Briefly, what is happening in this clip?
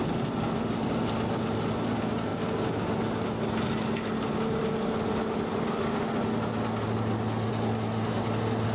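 Claas Tucano 430 combine harvester running steadily as it harvests grain maize through its maize header, a continuous machine drone.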